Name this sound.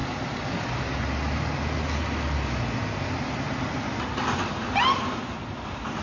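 fire truck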